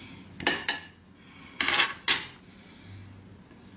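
Metal fork clinking and scraping against a ceramic bowl while scooping tuna salad: two pairs of sharp clinks, the first just under a second in and the second around two seconds in.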